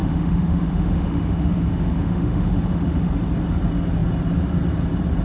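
Steady low machine hum with a constant low tone, unchanging throughout.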